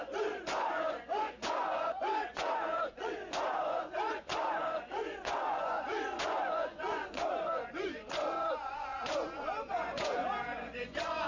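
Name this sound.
chest-beating crowd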